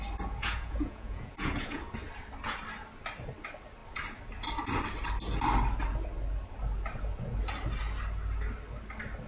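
Irregular clicks and scrapes as the bulb is twisted out of a recessed ceiling light and its trim is pulled down, with a couple of sharper knocks about four and a half and five and a half seconds in.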